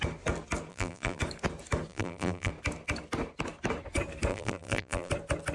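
Kinana chopping knife hacking repeatedly through a plant stalk onto a wooden block: rapid, even chops about four a second.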